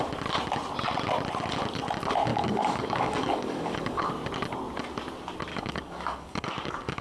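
Rapid, irregular clicking and knocking that slowly fades toward the end.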